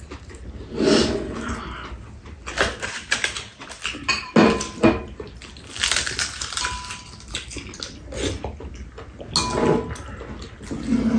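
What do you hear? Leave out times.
Two people eating at a table: chewing and mouth sounds, with chopsticks and a spoon clicking against ceramic bowls.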